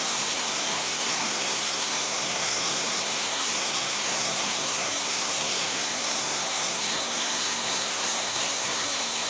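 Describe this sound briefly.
A tall waterfall plunging down a cliff, heard from the top of the drop: a steady rushing hiss of falling water with little low rumble.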